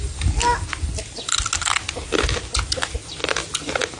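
Roasted field crabs' shells cracking and crunching as they are broken open and picked apart by hand, with chewing; the loudest crack comes about one and a half seconds in.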